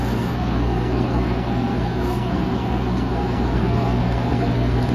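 Luxman PX-100 turntable running with its tonearm lifted off the record: a steady low hum with faint hiss.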